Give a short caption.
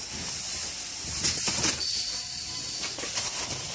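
Combi 2EZXXL carton erector running, its pneumatic cylinders and suction cups cycling as corrugated cartons are erected. Repeated hisses of compressed air run over a steady hiss, with sharp mechanical clacks.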